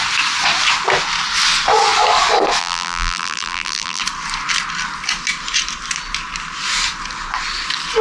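Steel tape measure and metal bolts being handled on a workbench: scattered light clicks and taps. A dog barks twice, about one and a half seconds in and again near the end.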